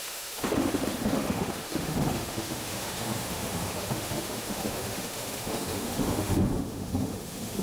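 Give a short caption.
Thunderstorm.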